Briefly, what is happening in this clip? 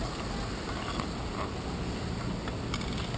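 Bicycle riding through city street traffic, heard from a handlebar-mounted GoPro Hero 2: a steady low rumble of traffic and road noise, with several short sharp rattles from the bike and camera mount over bumps.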